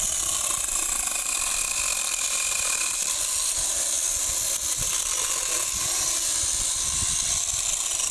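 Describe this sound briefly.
Corded electric chainsaw running and cutting through tree wood: a high motor whine that shifts in pitch now and then as the chain bites and eases, over the hiss of the chain cutting.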